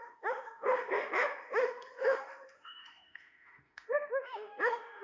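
Pit bull-type dogs barking in play: short, high, yappy barks in quick runs, about ten in all, with a pause of a second or so midway.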